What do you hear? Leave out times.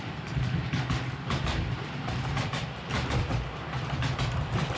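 00 gauge model train, an LNER Azuma, running on the layout: a steady electric-motor hum with wheels clicking over the rail joints.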